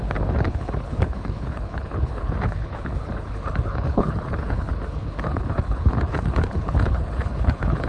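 Wind buffeting the microphone: a gusty, uneven low rumble with short rattling crackles.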